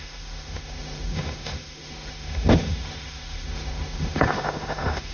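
Occasional sharp taps of beaks striking the ground as poultry peck up swarming winged monsoon insects. There is one tap about two and a half seconds in and a short run of them a second and a half later.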